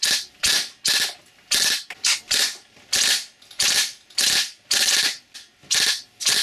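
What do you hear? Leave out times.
3D-printed FGC-6FA open-bolt gas blowback airsoft gun firing full auto.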